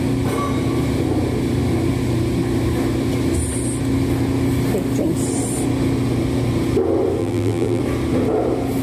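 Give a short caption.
A steady machine hum with a low, unchanging drone, with a few brief soft rustles over it.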